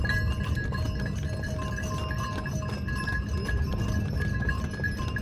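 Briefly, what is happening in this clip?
Bullock cart drawn by two bullocks travelling along a paved road: hooves clopping and the cart rattling and rumbling as it rolls, with a steady high ringing over it.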